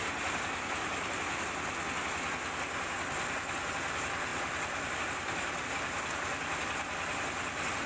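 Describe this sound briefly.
Vehicle-mounted rice mill running steadily, its engine driving the milling machinery while milled rice flows out of the chute.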